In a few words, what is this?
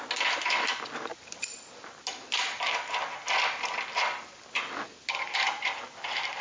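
ratchet wrench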